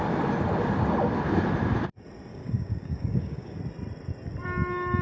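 Express train running past at speed: a loud, steady rush of wheel and rail noise that cuts off abruptly a little over one and a half seconds in. After a quieter stretch, a distant locomotive horn starts near the end and holds one steady chord.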